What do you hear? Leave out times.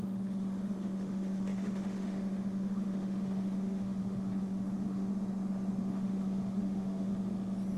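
Steady low hum of room tone, unchanging throughout.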